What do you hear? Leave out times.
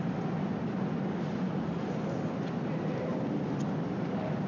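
Steady low background rumble of a large exhibition hall, its ventilation noise carrying faint distant voices now and then.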